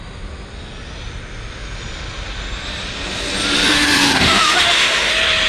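Brushless-motor Arrma Infraction RC truck on 8S power making a high-speed pass: a high whine grows louder to a peak about four seconds in, drops in pitch as the truck goes by, then fades.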